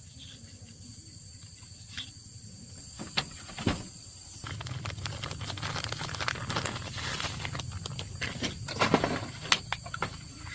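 Rustling and crackling of leaves and twigs with scattered sharp knocks, getting busier about four and a half seconds in, over a steady high-pitched insect drone.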